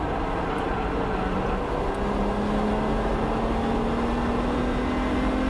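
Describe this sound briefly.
BMW 135i's N54 twin-turbo inline-six at full throttle on track, heard up close through a microphone under the hood.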